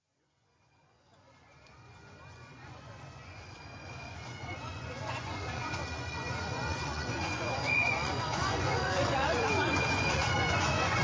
Street Pipes, Greater Heights, Houston, TX, USA - Street Pipes (BCP&D)
Bayou City Pipes and Drums passing our shady spot during the Lindale Park Fourth of July Parade.
Sony PCM D50
Texas, United States of America